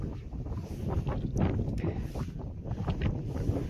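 Wind buffeting the microphone in a steady low rumble, with the running of a vehicle on the move beneath it.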